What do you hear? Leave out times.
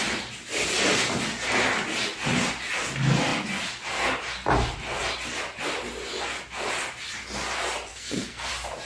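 Eating sounds: fingers mixing and squeezing rice and egg curry on steel plates in irregular rubbing, scraping strokes, along with chewing.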